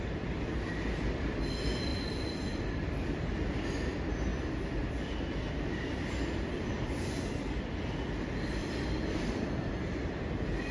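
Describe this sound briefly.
IRT subway train of R62 cars on the 3 line moving through the underground station: a steady low rumble of steel wheels on rail, with several brief high-pitched wheel squeals coming and going.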